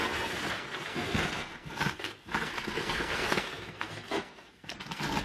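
Brown kraft packing paper being pulled out of a cardboard parcel and crumpled: a loud crackling rustle that goes on in waves, dipping briefly about halfway through and again near the end.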